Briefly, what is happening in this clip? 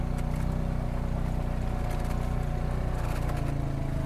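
Vehicle engine running steadily, with scattered knocks and rattles over it.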